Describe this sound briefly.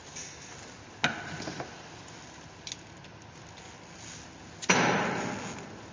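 Metal knocking against metal.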